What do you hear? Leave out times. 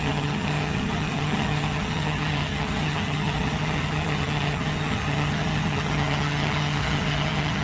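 Crawler bulldozer's diesel engine running steadily as the machine pushes mud with its blade.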